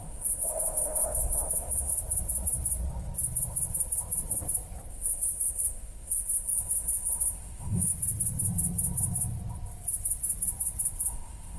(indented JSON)
{
  "title": "Pod Lipą, Borsuki, Poland - (835b AB) Crickets into dogs",
  "date": "2021-08-21 01:10:00",
  "description": "Overnight recording caught an interesting transition from crickets to dogs barking (no edit has been made).\nRecorded in AB stereo (17cm wide) with Sennheiser MKH8020 on Sound Devices MixPre6-II",
  "latitude": "52.28",
  "longitude": "23.10",
  "altitude": "129",
  "timezone": "Europe/Warsaw"
}